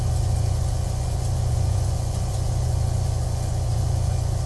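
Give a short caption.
Washing machine running: a steady low mechanical hum that swells and fades at a slow, even pulse, with a faint high hiss over it.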